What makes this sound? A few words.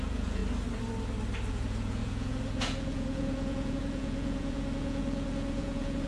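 forklift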